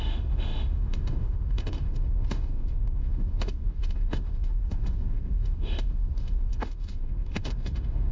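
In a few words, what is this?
car horn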